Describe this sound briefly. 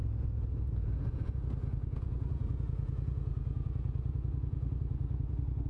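Motorcycle engine heard from the rider's position, running with an even pulsing beat and its note slowly falling as the bike slows under hard braking.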